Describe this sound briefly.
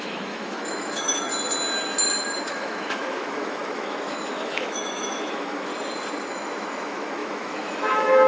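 Steady background noise of a busy shop.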